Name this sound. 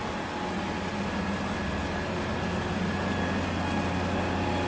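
diesel engine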